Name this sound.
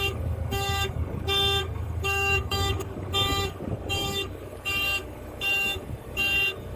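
backhoe loader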